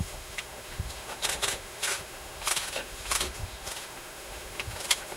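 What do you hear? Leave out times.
African elephants pulling up and tearing dry grass with their trunks: a string of short, crisp rustles and snaps at irregular intervals, with soft low thumps beneath.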